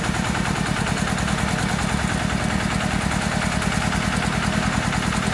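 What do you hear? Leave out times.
KRT 140 small tractor's engine running steadily with a fast, even chug as it pulls a plastic-mulch laying rig along a planting bed.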